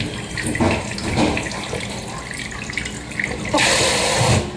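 Water running from a kitchen tap, with scattered light knocks and clicks; the water gets louder for a moment about three and a half seconds in.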